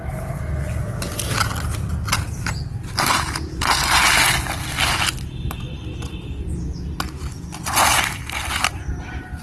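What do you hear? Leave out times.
Plastic toy shovel scraping and scooping into a heap of gravel and stones.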